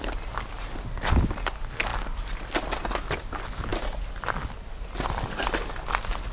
Redmires, Sheffield, UK - Ice Squelch & mini-recordist
Playing in the semi frozen mud with Mini-Recordist.
England, United Kingdom, 15 January, 11:50